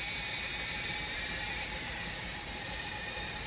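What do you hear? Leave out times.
A steady, high-pitched buzzing, rattling drone.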